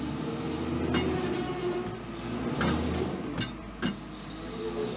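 New Holland W130 wheel loader's diesel engine and hydraulics running steadily with a whine. About four sharp, ringing clanks sound through it as the machine works with a loaded bucket.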